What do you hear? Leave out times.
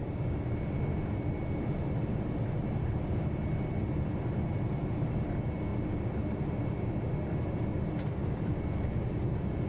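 Bus in motion, heard from inside the cabin: a steady engine and road rumble with a faint steady whine.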